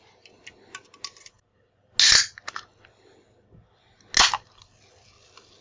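A Coca-Cola can being handled and opened: a few light clicks, then two sharp, loud cracks of the aluminium can's ring-pull and escaping gas about two seconds apart. After the second, a faint fizz of the carbonated drink carries on.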